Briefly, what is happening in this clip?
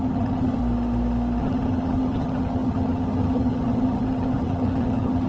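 A steady hum with one strong low tone and a low rumble beneath it, not changing over the whole stretch.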